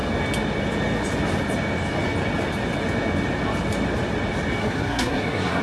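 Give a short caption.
Interior running noise of a New Taipei Metro Circular Line train on its elevated track.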